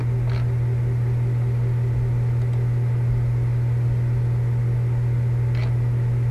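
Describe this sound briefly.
Steady low background hum throughout.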